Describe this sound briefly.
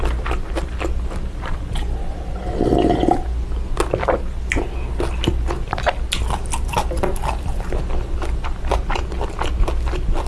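Close-miked chewing of a mouthful of braised pig's trotter: a steady run of wet, sticky mouth clicks and smacks from chewing the chewy skin and meat.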